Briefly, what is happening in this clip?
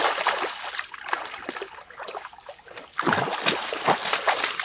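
A large hooked pike thrashing at the surface near the bank, making a run of heavy splashes in about four bursts.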